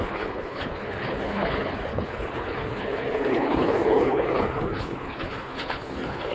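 Water-scooping firefighting aircraft flying overhead: a steady propeller-aircraft drone that grows a little louder about three and a half seconds in.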